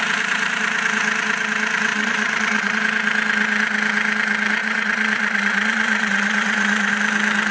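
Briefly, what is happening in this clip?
Small electric motor salvaged from a PS3 DualShock controller, driving a Lego gear train that spins a fiber optic lamp mechanism at high speed. It gives a steady, loud whirring hum at one unchanging pitch.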